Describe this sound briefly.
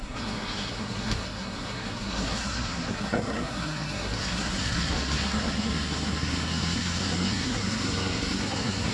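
Caterpillar D11 bulldozer's V8 diesel engine working as the dozer trims loose dirt with its blade.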